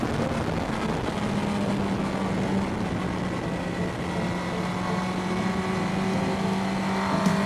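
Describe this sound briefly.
Sportbike engine heard from the rider's seat, over wind rush.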